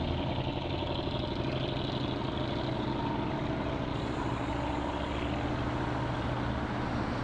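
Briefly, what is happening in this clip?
LiAZ-677M city bus with its ZIL V8 petrol engine running as it drives up and passes close by, a steady deep engine drone mixed with street traffic.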